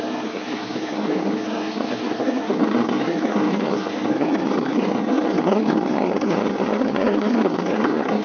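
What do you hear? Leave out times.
Wind buffeting the microphone of a boat-mounted camera: a steady rush with gusts that swell and fade.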